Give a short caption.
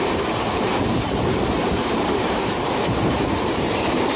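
Mumbai suburban local train running on the tracks, heard from aboard: steady wheel-and-rail running noise with clickety-clack.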